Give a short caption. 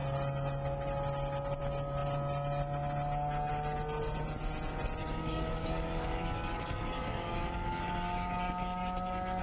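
Inside the cabin, a Porsche 968's 3.0-litre four-cylinder engine runs hard on track, its pitch climbing in long pulls that break at gear changes.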